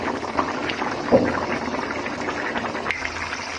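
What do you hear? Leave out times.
A thick murighonto of rohu fish head and moong dal bubbling steadily in an open pot, a dense crackle of bursting bubbles.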